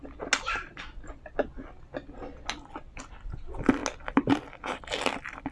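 Close-miked biting and chewing of crispy fried chicken: a run of sharp crunches and crackles from the fried coating, thickest about four to five seconds in.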